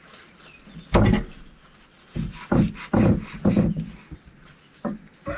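A large knife chopping raw meat on a thick wooden chopping block: a loud chop about half a second in, then a run of about seven lighter chops. Near the end a chicken calls for about a second.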